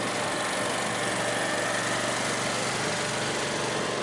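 Steady engine noise: an even rushing hiss over a low hum, swelling slightly about midway.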